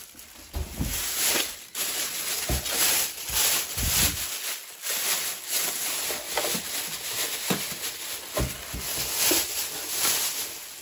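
Clear plastic packaging bags crinkling and rustling as they are handled and pulled off a mug heat press, with a few dull knocks as the press is moved.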